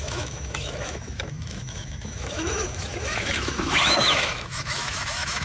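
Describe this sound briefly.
Axial SCX10 Jeep Wrangler RC crawler's electric motor and drivetrain whining as it creeps over roots and leaf litter.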